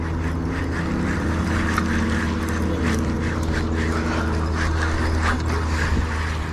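Fishing reel being cranked steadily while a small channel catfish is reeled in: a whirring with faint, even ticks about three times a second, over a steady low hum.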